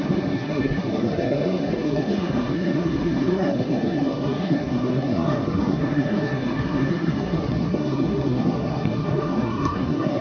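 A loud sustained siren-like tone held on one pitch over a dense steady rumble. About seven and a half seconds in, it sags in pitch and then rises back to the same note.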